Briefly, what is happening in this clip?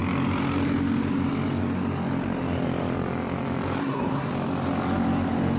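Microstock race cars' engines running at speed as the cars lap an asphalt oval, a loud, steady drone of several engines together.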